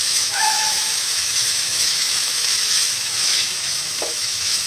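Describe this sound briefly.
Onion pieces sizzling in hot oil in a frying pan while a spatula stirs and scrapes them around.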